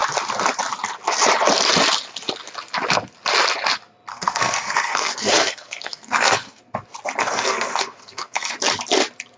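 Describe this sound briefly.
Foil trading-card packs and cellophane wrap crinkling and rustling as a hobby box is handled and its packs are pulled out and stacked, in irregular bursts of crackling.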